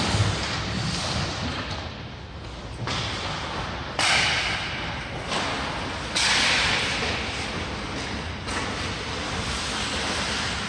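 Hockey skates scraping and carving on rink ice: a string of hissing scrapes that each start suddenly and fade, the loudest about three and a half and six seconds in.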